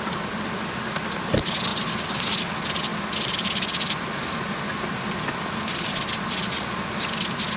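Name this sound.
spray can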